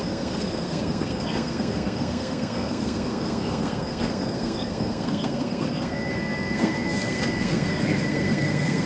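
Stockholm Metro C20 train standing at a station platform: a steady hum and hiss from the train's equipment. A thin high tone comes in about two-thirds of the way through, and a sharp knock sounds near the end.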